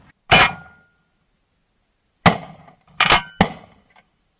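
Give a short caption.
A flock of geese honking continuously.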